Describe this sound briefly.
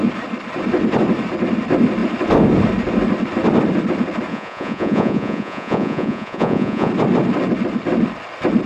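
Earthquake recordings from California sped up into audible sound.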